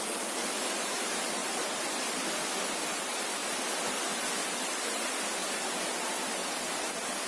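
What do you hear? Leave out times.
Heavy rain falling steadily, an even, dense hiss of drops on wet pavement and standing water.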